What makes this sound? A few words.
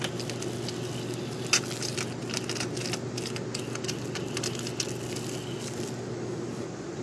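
hose spray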